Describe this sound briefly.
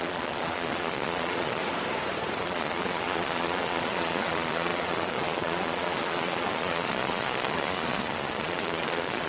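Lockheed P-38F Lightning's liquid-cooled Allison V-1710 V-12 engines running steadily on the ground, propellers turning.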